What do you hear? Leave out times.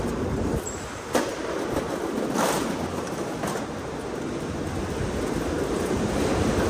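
Go-kart driving on an indoor concrete track: a steady running noise of the kart and its tyres.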